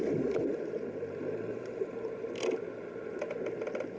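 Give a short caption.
Muffled underwater noise picked up through an action camera's waterproof housing.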